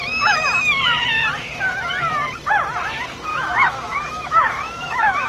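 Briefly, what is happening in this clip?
A litter of newborn puppies squeaking and whimpering, many short high cries rising and falling in pitch and overlapping one another.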